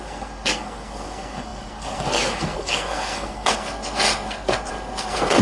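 Martial-arts uniforms rustling and bare feet shuffling and stepping on a padded mat, with a few sharp clicks and a loud thump near the end as the attacker steps in and grabs.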